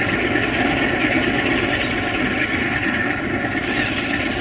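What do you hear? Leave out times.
Distant Sulzer-engined diesel locomotives running at low revs, a steady drone.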